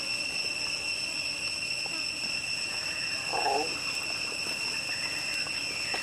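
Steady, unwavering high-pitched drone of insects over faint crackling from a wood-ember fire, with one short lower sound a little past halfway.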